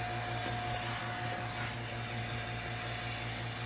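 Harbor Freight electric vacuum pump running steadily and loud, a hum with a steady high tone over it, pulling a vacuum on a chamber built from an old water pressure tank; the vacuum is just starting to be drawn.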